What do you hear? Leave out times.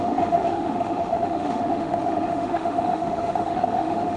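Hind combine harvester's diesel engine running steadily as the machine drives, a constant mechanical drone.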